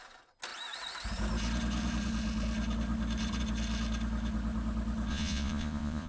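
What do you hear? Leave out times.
2006 Honda Pilot's 3.5-litre V6 starting up and running loud with its exhaust pipe missing underneath the car.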